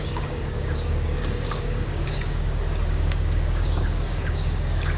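Metal spoon stirring thick custard in a saucepan, with faint scrapes and a few light clicks against the pan, over a steady low hum.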